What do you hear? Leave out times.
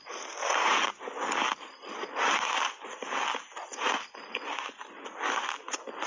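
Ice chunks coated in matcha powder crunching between teeth: a bite.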